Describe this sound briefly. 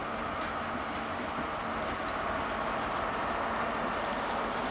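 A GWR Class 43 high-speed train passing slowly: the diesel power car runs with a steady hum over the rumble of coaches on the rails.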